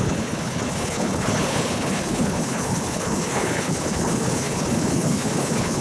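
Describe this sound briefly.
French fry production line running: a steady rush of churning and spraying water in the potato washing and blanching tanks, mixed with machine noise.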